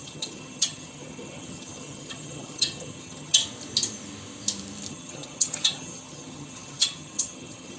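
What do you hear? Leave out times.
Metal spoon stirring and scooping thick mashed-banana batter in a bowl, giving irregular sharp clicks and scrapes against the bowl's side, over a faint steady low hiss.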